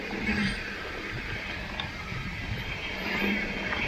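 Mountain bike rolling fast down a dirt trail: steady tyre rumble with the bike rattling and clicking over bumps and roots.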